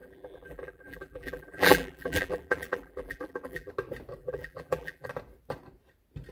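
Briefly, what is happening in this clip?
Screwdriver turning the ignition coil's screws down into a plastic GM HEI distributor cap: a run of small scattered clicks and scratches of the tool and screws, with two louder knocks.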